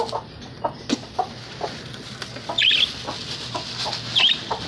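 Chickens clucking, with two short high chirps about three and four and a half seconds in.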